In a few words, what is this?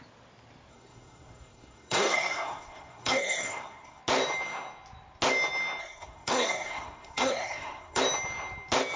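pistol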